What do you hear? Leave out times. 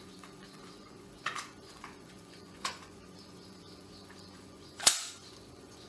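Plastic housing of an Orpat HHB-187E hand blender clicking and knocking as its front cover is pressed and seated onto the body.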